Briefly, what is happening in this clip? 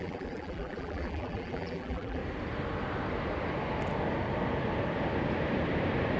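Freight train approaching and running past across a lake.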